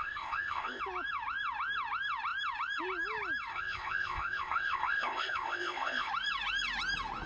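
Police car siren on the fast yelp setting, its pitch sweeping up and down about three times a second. The sweep breaks up near the end.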